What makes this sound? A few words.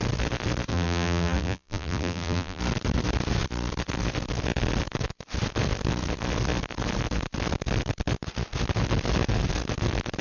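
radio static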